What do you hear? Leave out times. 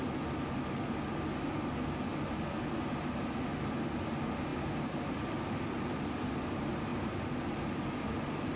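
Motor-driven biomass machine running steadily, a loud continuous low hum and rush of motor and fan.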